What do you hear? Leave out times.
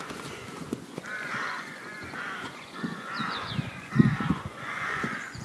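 Crows cawing repeatedly in the surrounding trees.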